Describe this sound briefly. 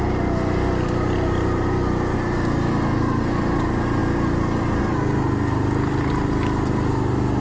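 ATV engine running steadily on light throttle while riding, its pitch rising and falling only slightly.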